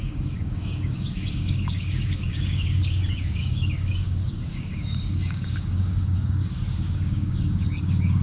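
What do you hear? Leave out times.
A chorus of birds chirping and calling, many short high calls overlapping throughout, over a steady low hum.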